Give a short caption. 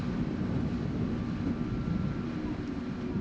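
Low, steady boat engine rumble with wind gusting on the microphone.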